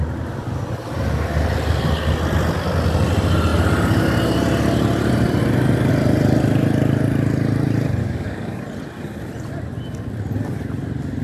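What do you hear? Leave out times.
Motor vehicle driving on the road: a steady engine hum under road and tyre noise.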